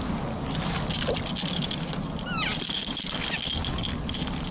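Handling noise as a small speckled trout is lifted from the water over a landing net: a string of sharp clicks and taps, denser in the second half, with a quick falling run of clicks about two and a half seconds in, over a low steady rumble.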